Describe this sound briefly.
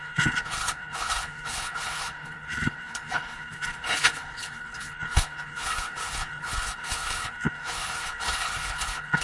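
Metalworking on a welded sheet-steel box.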